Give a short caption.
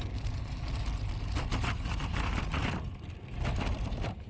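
Road bike riding a cobbled lane, picked up by a camera mounted on the bike.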